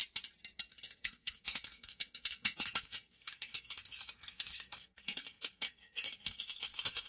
Sound effects > Objects / House appliances
sword or knife binding pushing and rattling noise sound 07142025
recordings of swords or knives binding, pushing and rattling sounds I use 2 cleaver knifes and then shake them while holding the handle to create the rattle sound. can be used for characters are in a sword lock.
rattle, metal, combat, battle, TMNT, medieval, blade, samurai, ninjutsu, melee, kung-fu, pushing, martialarts, sword, binding, attack, metallic, weapon, swords